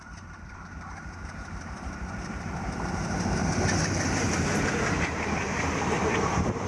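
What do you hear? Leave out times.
ALCO diesel locomotive hauling a passenger express past at speed.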